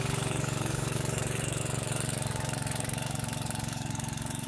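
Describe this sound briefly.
Small engine of a green walk-behind power tiller running steadily under load as its rotary tines churn wet, muddy soil.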